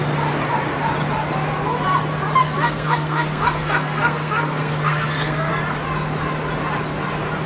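Gulls calling: a run of short, repeated cries, about three a second, from about two seconds in, fading out before the end. A steady low hum and a faint hiss lie underneath throughout.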